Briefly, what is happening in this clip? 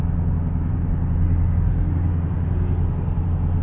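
A Dodge Challenger widebody's V8 drones steadily at highway cruising speed, heard from inside the cabin together with tyre and road noise. The pitch and level hold even, with no revving or gear changes.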